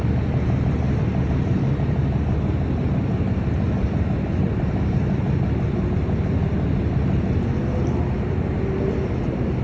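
Steady low rumble aboard a cruise ship as it docks, even and unbroken, with no distinct events.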